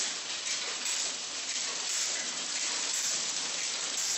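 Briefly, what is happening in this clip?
250D horizontal flow-wrap packaging machine running, wrapping bread buns.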